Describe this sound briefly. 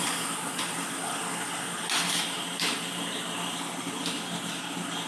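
Metal spatulas on a rolled ice cream cold plate.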